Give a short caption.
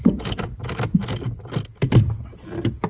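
Hands handling plastic and metal battery hardware on a Mercedes Sprinter: the battery's quick-disconnect being unplugged, and the fuse distribution box being worked loose and lifted off the battery terminal. This gives an irregular run of clicks, knocks and light rattles.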